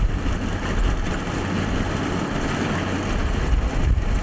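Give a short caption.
Kubota DC-70 combine harvester running steadily under load as it cuts and threshes rice: a continuous low engine drone with the whir and hiss of the cutting and threshing machinery.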